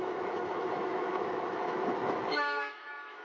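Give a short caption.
Clyde-built EMD 49 class diesel-electric locomotives passing slowly at close range, engines running with a steady drone.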